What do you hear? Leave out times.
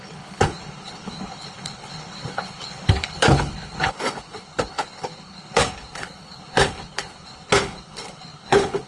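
Night insects chirping in fast pulsed runs.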